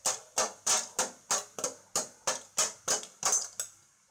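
A knife striking ice cubes in a stainless steel bowl, crushing them: rapid repeated clinks of the blade on ice and metal, about three a second, with a short pause near the end.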